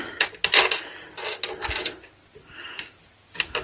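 Sharp clicks and light scraping of a drive being handled and pressed into its mount in a PC case: two loud clicks within the first second, then softer rubbing and a few faint clicks near the end.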